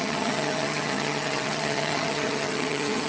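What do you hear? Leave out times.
KCP KTP 2210 stationary concrete pump running steadily, its power unit and hydraulic pumps making a loud, constant hum with a few steady tones.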